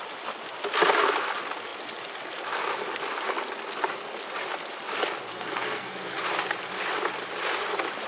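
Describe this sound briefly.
Water rushing steadily through a Royal high banker sluice while shovelfuls of creek gravel and stones are dumped into its hopper, rattling and clattering on the metal grizzly.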